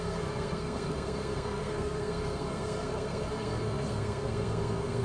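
Xiaomi Mi Drone 4K quadcopter hovering, its propellers giving a steady hum with one strong even tone.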